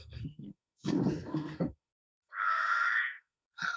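A man laughing and making short wordless vocal sounds close to the microphone, the loudest burst about a second in.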